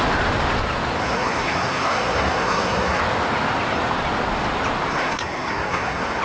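Outdoor ambience: steady background noise with faint, scattered calls of distant birds, and a single sharp click about three quarters of the way through.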